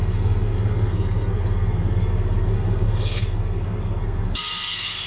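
The Ram tow truck's engine running at idle: a steady low hum. About four and a half seconds in it switches abruptly to a hissier noise with a faint, slowly falling whine.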